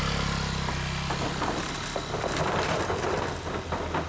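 Motor scooter engine running as a scooter pulls away across a wooden plank bridge, its steady drone strongest at first, then giving way to scattered knocks and rattles of the boards under the wheels.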